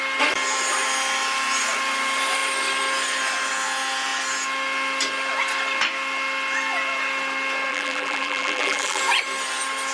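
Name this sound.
miter saw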